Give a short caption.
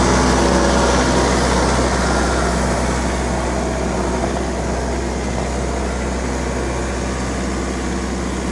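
Diesel engine of a red RK compact tractor with front loader running steadily as it drives.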